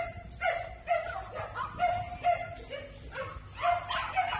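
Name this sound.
dog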